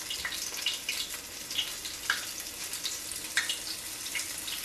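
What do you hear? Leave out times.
Cracker-crumb-coated trout fillets frying in hot oil in a frying pan: a steady sizzle with scattered crackles and pops.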